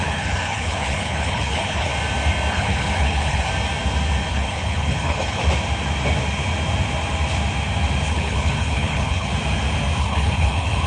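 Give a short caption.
Interior running noise of a Class 323 electric multiple unit travelling at speed: a steady low rumble of the wheels on the rails with a thin, steady high whine over it.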